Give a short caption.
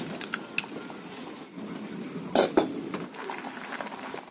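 Kitchen clatter at a stainless-steel pot of boiling water: irregular clinks and knocks of utensils against the pot, with a run of quick knocks and scrapes as sliced shallots and garlic are pushed off a wooden cutting board into it, over a steady low background.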